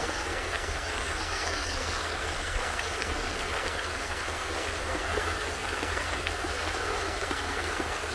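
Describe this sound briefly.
Small muddy stream of snowmelt running over gravel and spilling down a low step in its bed: a steady splashing flow.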